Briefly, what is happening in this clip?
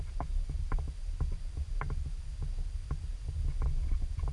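Steady low rumble on the microphone, with many small scattered crackles and ticks through it.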